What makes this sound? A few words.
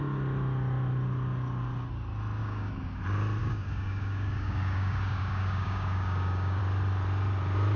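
tractor engine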